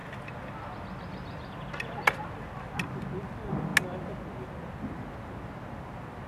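Outdoor riverside ambience: a steady low rumble, several sharp clicks around the middle, and short high chirps near the end.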